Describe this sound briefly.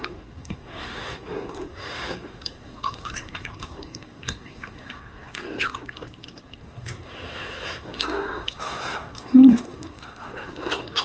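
A woman eating close to the microphone: chewing with wet mouth sounds, broken by several louder crunchy bites.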